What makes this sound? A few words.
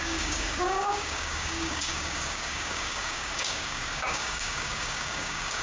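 animal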